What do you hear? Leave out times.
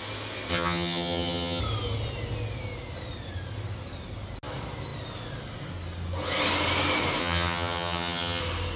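Makita corded electric blower running, blowing through a PVC pipe nozzle to clear dust out of wall boxes. Its motor whine rises and falls in pitch several times as it surges louder and eases off.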